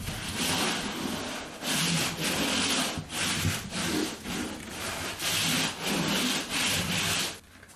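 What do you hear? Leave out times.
A hand-held block rubbed quickly back and forth over Schluter-Ditra uncoupling membrane to press it into fresh thinset mortar.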